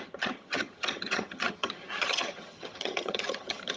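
Ratcheting socket driver clicking in quick repeated strokes, about three clicks a second, as a bolt on a fish finder mounting bracket is backed out; the clicks come closer together and fainter near the end.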